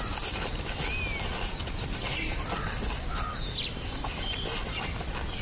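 Light scraping and rustling as a muzzled Labrador puppy noses and digs in grass and dirt. A few short bird chirps sound in the background.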